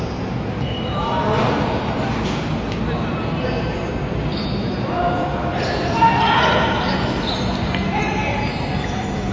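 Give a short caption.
Sounds of a basketball game on a hard court: the ball bouncing, with players' and onlookers' voices calling out and chatting at intervals.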